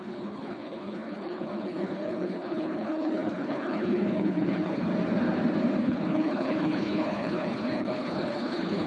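Frecciarossa ETR 500 high-speed train's E.404 electric power car passing close by at low speed: a steady electric hum with a few held tones over the rumble of the train, growing louder to a peak about three and a half to five and a half seconds in as the power car goes past, then easing slightly.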